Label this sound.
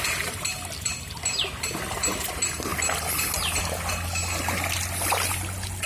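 water splash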